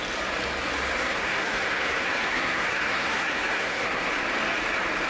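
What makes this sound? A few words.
crowd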